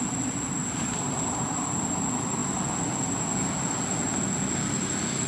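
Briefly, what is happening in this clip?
A steady, high-pitched insect drone that holds one unchanging pitch throughout, over a low background rumble.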